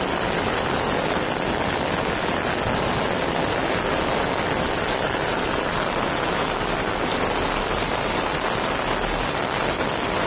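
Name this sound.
rain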